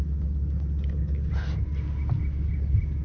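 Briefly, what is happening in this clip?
Steady low rumble.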